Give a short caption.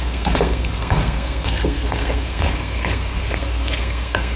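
Bitter melon and scrambled egg stir-frying in a stone-coated nonstick pan with a steady sizzle, as wooden chopsticks scrape, click and tap against the pan.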